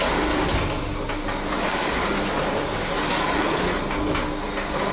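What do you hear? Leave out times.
Electric hand mixer beating in a metal bowl: a steady motor whirr with repeated clicks and clatters of the beaters against the bowl.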